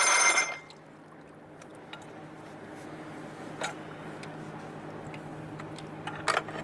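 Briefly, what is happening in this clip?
1987 Johnson 70 hp outboard turned over by its electric starter for a compression test on cylinder two.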